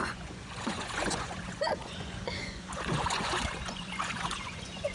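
Water splashing and sloshing around a Crescent LiteTackle sit-on-top kayak as a swimmer hauls himself onto its side, with scattered knocks and bumps against the hull.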